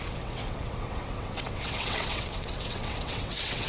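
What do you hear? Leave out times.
Light plastic rustling and small clicks as a clear plastic ruler and a whipped-cream clay tube are handled on a plastic-covered table.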